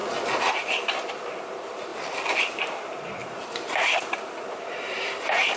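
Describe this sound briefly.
Kitchen knife slicing raw tuna into sashimi pieces.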